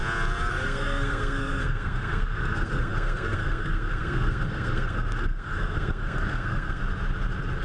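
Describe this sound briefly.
Yamaha Banshee ATV's 350 cc twin-cylinder two-stroke engine under way, its pitch rising and falling again and again as the throttle is opened and eased off.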